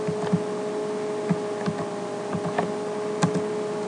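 Scattered keystrokes on a computer keyboard as a command is typed, over a steady hum of several tones from a loud computer.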